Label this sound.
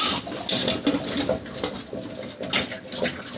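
spinach handling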